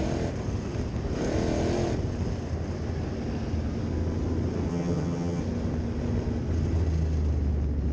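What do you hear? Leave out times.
Crate late model dirt race car's V8 engine running hard at racing speed, heard from inside the cockpit.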